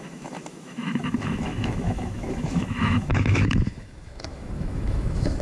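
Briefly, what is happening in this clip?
A wels catfish is handled over the side of an inflatable boat and lowered into the water for release. There is rubbing and handling noise against the rubber hull.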